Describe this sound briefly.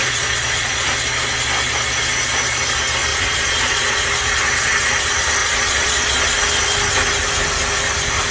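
Portable cylinder boring bar running steadily while reboring a cylinder of a 327 small-block Chevy block, a constant whine made of several steady tones.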